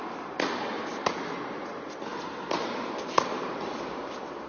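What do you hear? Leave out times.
Tennis ball rally in an indoor hall.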